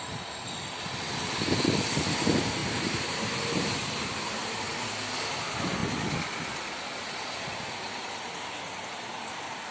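Street traffic: a road vehicle passes, its sound swelling over a couple of seconds and fading, with a second, shorter pass a few seconds later over a steady background of street noise.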